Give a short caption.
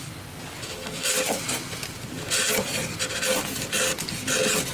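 Steel chisel pushed by hand, paring and scraping wood from the floor and sides of a groove cut in a wooden beam: irregular short scraping strokes in quick runs, with a couple of brief pauses.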